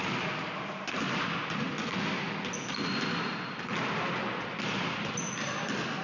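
Basketball bouncing on a hardwood gym floor, irregularly about once a second, each bounce echoing through the large hall.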